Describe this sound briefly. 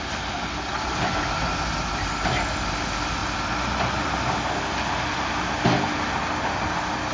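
Heavy diesel earthmoving machinery running steadily, growing gradually louder, with a few sharp knocks along the way.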